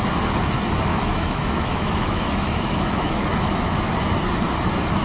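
Steady rushing noise on the deck of a moving cruise ship, wind buffeting the microphone together with the ship's rumble, heaviest in the low end.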